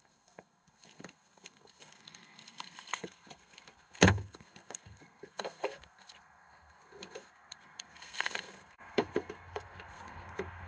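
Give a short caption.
Small clicks and scrapes of a plastic pry tool and fingers working the clip-in side indicator lamp out of a car's front wing.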